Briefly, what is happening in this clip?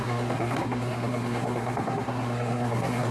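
Electric noodle-dough sheeting machine running, its motor and steel rollers giving a steady low hum while dough is fed through, with a few faint clicks.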